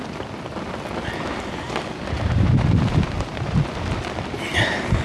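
Steady rain pattering on a fishing umbrella overhead, with a few low rumbles about halfway through.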